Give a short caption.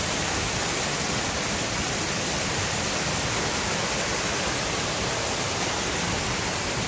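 A 45-foot waterfall in full flow.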